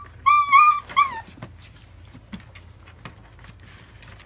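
A German Shepherd puppy whining: about four short, high whines in the first second and a half, then faint clicks and scuffles of puppies moving about.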